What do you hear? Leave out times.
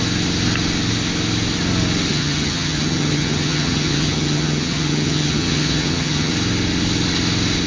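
MasterCraft wake boat's inboard engine running steadily under way at surfing speed, with a constant rush of churning water from the wake.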